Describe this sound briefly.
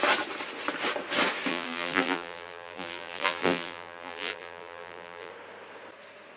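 Rustling of paper and plastic wrapping and knocks of lamp parts against a cardboard box as a floor lamp is unpacked. The handling is irregular.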